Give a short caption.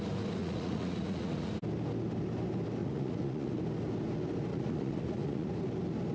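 Steady engine drone heard inside the cabin of a small passenger plane, in three stretches whose tone changes abruptly where the footage is cut.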